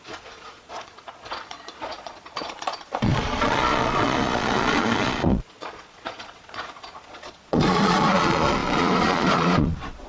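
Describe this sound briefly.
Hand-tool woodworking on a wooden porch.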